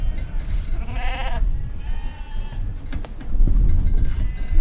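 Sheep bleating in a pen: a clear wavering bleat about one and a half seconds in, a fainter one just after, and another at the very end. A low rumble and a few short knocks run underneath.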